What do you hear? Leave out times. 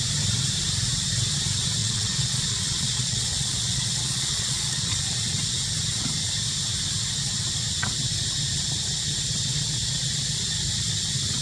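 Insects droning steadily at a high pitch in the forest canopy, with a low steady rumble underneath.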